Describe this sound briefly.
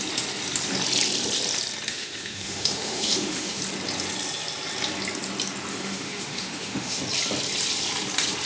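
Water from a pull-out kitchen faucet's spray head running into a stainless steel sink, the stream shifting as the spray head is moved by hand.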